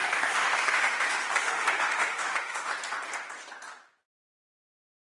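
Audience applauding, a dense patter of many hands clapping that fades and then cuts to silence about four seconds in.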